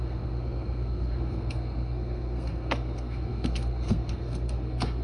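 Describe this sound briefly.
Scattered light clicks and taps from a kitten's paws and claws on a tile floor and a plastic litter box as it pounces after a laser dot.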